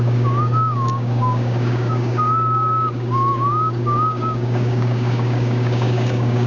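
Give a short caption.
A person whistling a short tune in wavering phrases.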